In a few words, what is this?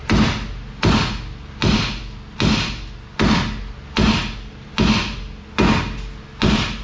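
hammer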